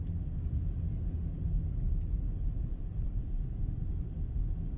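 Steady low rumble inside the cabin of a moving 2020 BMW 320i sedan: road and engine noise while cruising in Comfort mode.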